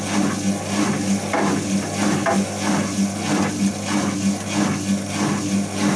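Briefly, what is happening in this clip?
Zanussi ZWC1300 compact washing machine spinning.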